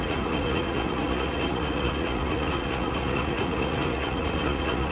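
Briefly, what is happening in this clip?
Metal lathe running, its spindle turning an aluminium silencer tube while a tool cuts grooves into it.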